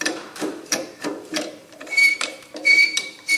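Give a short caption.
Steel spanner clicking and clinking on the draft control spring adjuster of a Ferguson FE35 tractor as it is turned in short strokes, taking up the play in the spring.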